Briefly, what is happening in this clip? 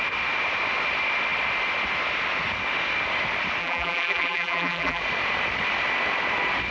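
Turbine helicopter running on the ground with its rotor turning.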